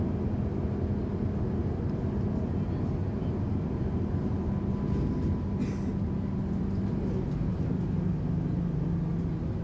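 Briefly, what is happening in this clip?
Cabin noise inside a Volgabus 4298.G4 city bus under way: a steady drone of engine and drivetrain with road and tyre noise, whose pitch shifts several times.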